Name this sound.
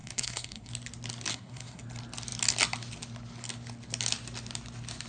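card pack wrapper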